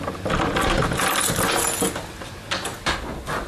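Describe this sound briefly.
Keys jangling in loose bursts as a person walks and handles things.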